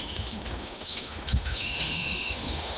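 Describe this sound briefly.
Beagle puppies whimpering faintly, a few short high whines, with light rustling and small clicks.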